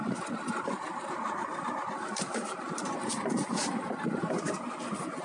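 Small boat's engine running steadily, with scattered knocks and clicks over it.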